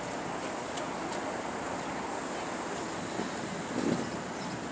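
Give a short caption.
Outdoor city ambience: a steady hiss of wind and distant traffic.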